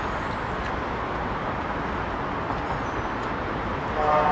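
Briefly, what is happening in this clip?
City street ambience.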